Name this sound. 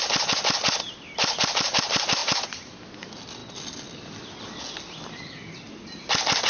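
airsoft rifle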